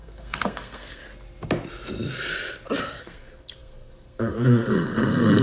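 A young woman's long, deep closed-mouth burp that starts suddenly about four seconds in and holds loud and low. It comes after a few faint clicks.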